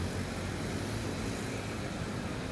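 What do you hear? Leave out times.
A dense, continuous drone of many scooter engines as a large pack pulls away and streams past.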